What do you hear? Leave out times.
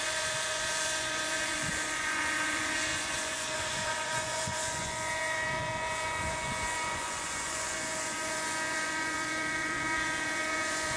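Radio-controlled model airboat's motor and air propeller running: a steady, pitched buzz.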